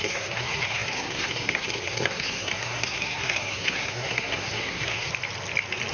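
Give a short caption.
Small freshwater shrimp fritters in crispy-fry batter sizzling in shallow oil in a frying pan: a steady, dense crackle of fine pops.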